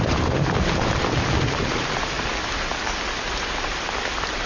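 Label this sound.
rain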